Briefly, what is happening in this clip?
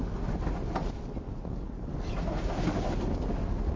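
Heavy wind buffeting the microphone on a fishing boat at sea, over the low rumble of the boat's engine and the wash of the sea against the hull.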